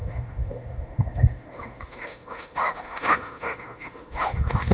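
A dog making short sounds as it moves about on grass and dry leaves, with a few brief calls in the middle and a louder rush of noise near the end.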